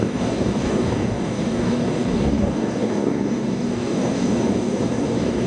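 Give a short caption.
Airliner engines running steadily.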